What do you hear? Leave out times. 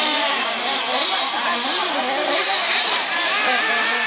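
Several 1/8-scale RC truggies' small two-stroke nitro engines racing, overlapping and constantly revving up and down in pitch as the cars brake and accelerate around the track.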